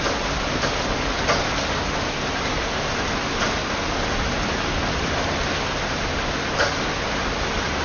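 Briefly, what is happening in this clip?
Steady rain falling.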